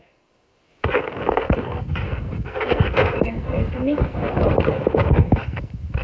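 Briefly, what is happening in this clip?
Close, dry crackling and crunching with many sharp clicks, as hands break up moss and crumbled rotting-wood substrate right by the microphone.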